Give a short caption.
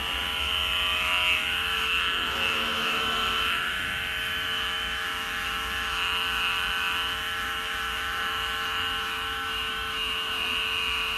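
Electric hair clippers buzzing steadily as they shave a head close.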